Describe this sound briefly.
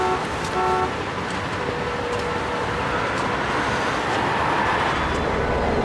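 City street traffic noise, a steady wash of passing cars.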